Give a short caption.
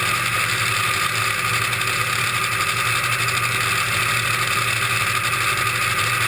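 Top Fuel dragster's supercharged nitromethane V8 idling steadily with no revving.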